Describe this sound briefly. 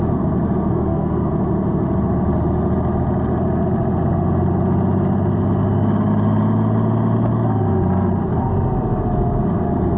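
Honda Gold Wing's flat-six engine running under way on the road, its pitch rising and falling gently with speed.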